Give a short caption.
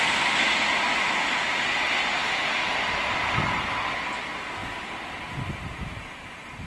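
High-speed test trainset passing at speed on a new high-speed line: a rush of noise that builds, peaks and fades, with wind buffeting the microphone.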